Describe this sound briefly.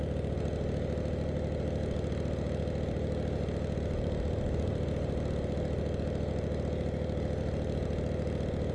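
Petrol-engine pressure washer (water blaster) running steadily at a constant speed, with no change in pitch or level, while it feeds the spray wand.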